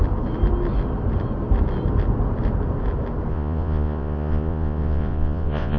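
Steady low road and engine rumble inside a moving car, recorded by a dashcam, with small ticks and rattles. Right at the end a sharp jolt is followed by a car horn that starts to sound.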